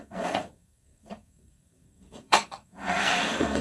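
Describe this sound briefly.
Hand tools and chainsaw parts being handled and put away on a workbench: scattered clicks and knocks.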